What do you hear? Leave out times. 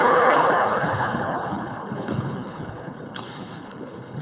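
Sounds of a basketball game in a sports hall.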